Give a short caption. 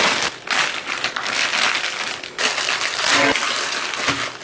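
Thin plastic bags and plastic wrap crinkling and rustling as they are handled, in irregular crackles.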